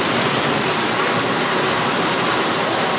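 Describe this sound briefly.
Steady cabin noise inside a moving Mascarello Gran Via / Volksbus 17-230 OD city bus on a wet road: a constant hiss of tyres and wind with a low engine drone underneath.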